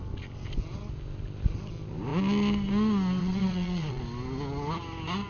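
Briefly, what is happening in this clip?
Motocross bike engine revving.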